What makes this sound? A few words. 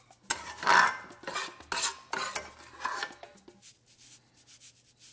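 spoon stirring pot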